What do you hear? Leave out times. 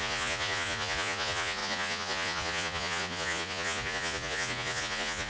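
Ice rattling hard inside a sealed two-piece metal cocktail shaker tin as it is shaken vigorously, chilling and diluting a shaken cocktail.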